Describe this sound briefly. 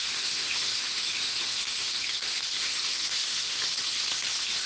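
Flour-dredged flatfish frying in hot oil in a pan, a steady dense sizzle.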